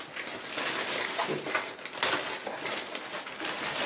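Thin plastic shipping bag crinkling and rustling in uneven bursts as it is pulled and worked off a shoebox.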